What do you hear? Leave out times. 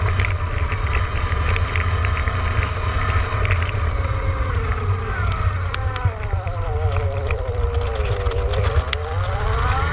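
Electric dirt bike's motor whining while riding, its pitch rising and falling with speed, over heavy wind rumble on the microphone.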